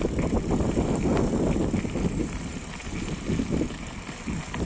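Forever FM075 mountain bike riding down a rocky trail: a steady rumble of tyres on rough ground with irregular knocks and rattles from the bike over bumps, growing quieter near the end.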